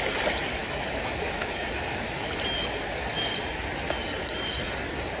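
Steady rush of flowing creek water, with a few faint, short high chirps a little past halfway.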